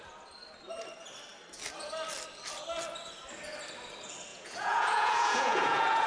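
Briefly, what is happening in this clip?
Basketball game in an indoor arena: a ball bouncing on the hardwood court under background voices.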